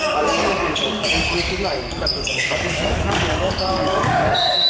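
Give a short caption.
Indoor futsal play on a hard hall court: the ball kicked and bouncing, with players' voices shouting in the echoing hall.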